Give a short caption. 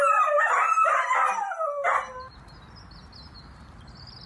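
Dachshund howling.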